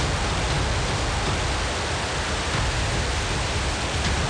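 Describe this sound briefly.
Chollima-1 rocket's engines at liftoff: a steady, dense rushing noise of rocket exhaust, heaviest in the lows.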